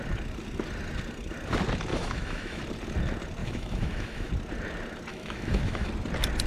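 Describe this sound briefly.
Scott Spark 950 mountain bike rolling down a rocky dirt trail: its Maxxis Dissector tires crunching over dirt and the bike rattling, over a steady rumble of wind on the camera microphone.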